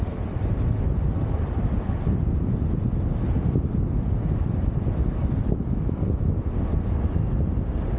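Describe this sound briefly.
Wind buffeting the microphone of a helmet-mounted camera on a moving bicycle, a loud steady low rumble.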